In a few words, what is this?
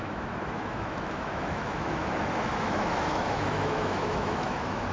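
road traffic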